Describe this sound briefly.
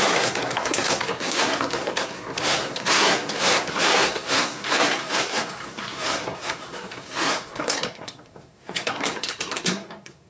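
Dry dog kibble pouring from a large bag into a Simplehuman pet food container.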